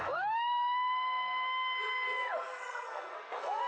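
A young girl's shrill, high scream held steady for about two seconds, then a second, shorter scream near the end, close to the microphone and over a much fainter arena crowd.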